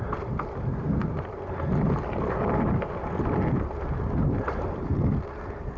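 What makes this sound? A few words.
wind noise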